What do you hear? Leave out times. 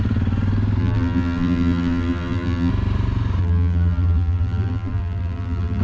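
ATV engines running as the quads are ridden along a leaf-covered dirt trail, the engine note rising and falling with the throttle.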